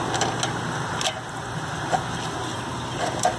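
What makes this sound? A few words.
clutch cable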